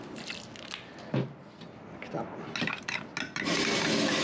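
Clicks and taps of a spoon on a glass mixing bowl as a lime is squeezed in and the dipping sauce is stirred. About three seconds in, a loud, steady rush of a propane burner under the crawfish boil pot comes in and becomes the loudest sound.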